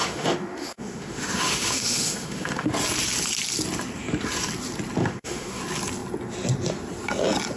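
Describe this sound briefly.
Knife slicing a raw onion held in the hand, with soft crisp cuts at irregular intervals, and the rustle of the sliced onion being gathered and handled.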